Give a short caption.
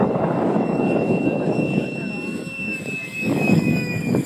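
E-flite Habu radio-controlled electric ducted-fan jet in flight: a steady high fan whine that drifts up slightly.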